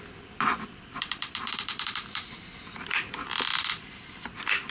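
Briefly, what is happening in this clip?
Hot glue gun (Bosch PKP 18 E) clicking and ticking as its trigger is worked to feed the glue stick.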